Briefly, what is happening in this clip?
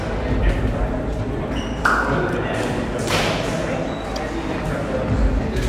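Palm-on-palm smacks of high-fives and hand clasps, a handful of sharp slaps spread through, over indistinct chatter of men's voices.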